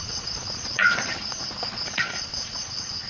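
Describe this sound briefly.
Insects trilling steadily in a fast pulsing chorus, with a few sharp clinks of a metal ladle against the wok and a glass bowl as soup is ladled out.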